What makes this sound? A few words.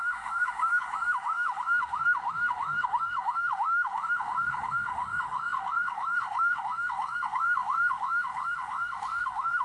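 police siren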